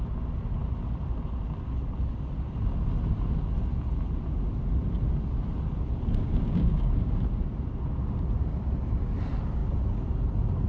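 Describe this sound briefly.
Car driving along a road: steady rumble of tyres and engine with wind buffeting the microphone.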